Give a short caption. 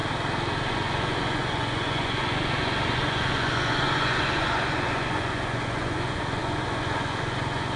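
Small motorbike engine running steadily while riding through traffic, with a constant low hum, road noise and other vehicles around.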